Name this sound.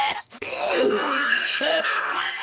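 cough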